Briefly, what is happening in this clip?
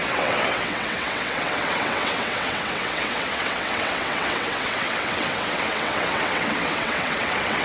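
Heavy rain pouring down steadily in a thunderstorm.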